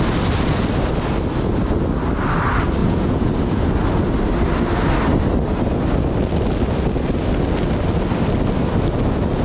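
Car under way on a road: a steady rush of engine, tyre and wind noise, with a faint thin high whine that wavers slightly in pitch.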